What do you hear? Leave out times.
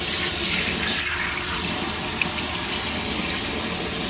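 Kitchen faucet sprayer running onto a stainless steel sink, the water splashing and draining. The spray dips for a moment early in the stretch.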